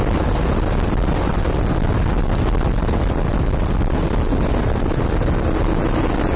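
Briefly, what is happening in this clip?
Loud, steady wind buffeting on the microphone of a moving motorcycle.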